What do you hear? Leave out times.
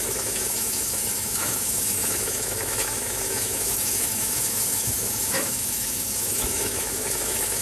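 Steady sizzle and bubbling from a pot of vegetable stew simmering and sausages frying on the hob, with a few faint knocks as chopped kale is pushed into the pot.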